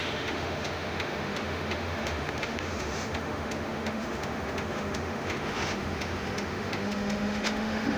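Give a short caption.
Bus engine running steadily, heard from inside the cabin, with irregular ticking and clicking rattles throughout.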